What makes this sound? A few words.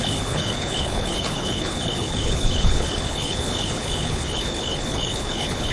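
cricket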